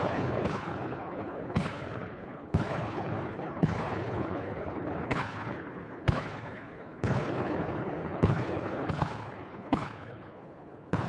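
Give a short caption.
Fireworks going off in quick succession.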